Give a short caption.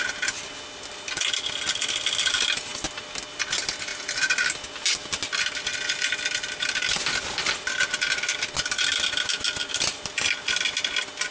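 Small hand screwdriver driving screws into the metal rear panel of an HP 8595E spectrum analyzer's housing: a long run of small, irregular metallic clicks and ticks.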